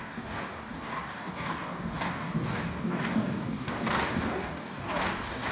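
Hoofbeats of a show-jumping horse cantering on a sand arena surface, with a jump over a fence about three and a half seconds in.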